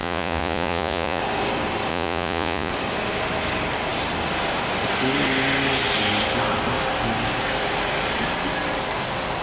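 Rotary milking parlour running: the platform and milking machinery give a loud, steady hiss and hum.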